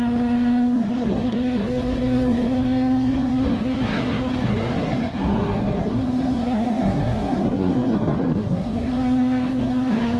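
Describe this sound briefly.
BMW S1000RR's inline-four engine running at steady revs while cruising, with wind rushing past.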